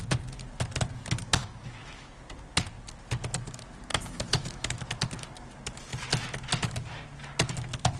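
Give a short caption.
Computer keyboard typing in irregular runs of quick keystrokes over a steady low hum.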